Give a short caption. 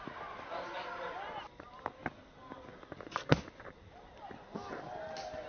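Open-air cricket ground with faint shouts and calls from players.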